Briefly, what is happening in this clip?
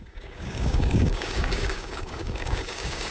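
Mountain bike ridden over a rough trail.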